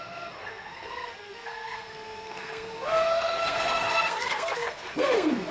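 RC speedboat's brushless electric motor whining at speed, with a hiss of water spray. The whine steps up in pitch about two and a half seconds in as it accelerates, and near the end the pitch swoops sharply down.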